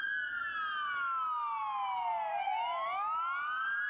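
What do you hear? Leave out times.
Police car siren wailing: two slightly offset tones rise, fall slowly, rise again and fall again.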